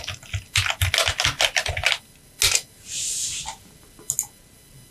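Typing on a computer keyboard: a quick run of keystrokes for about two seconds, then one hard keystroke. After it come a short hiss and two light clicks near the end.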